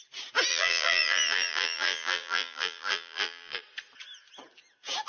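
High-pitched laughter: a rapid string of ha-ha pulses, about five a second, fading away about four seconds in and starting again just before the end.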